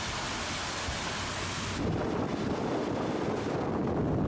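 Hurricane wind and heavy rain, a loud steady rush of noise. About two seconds in it changes abruptly to a duller, lower rush.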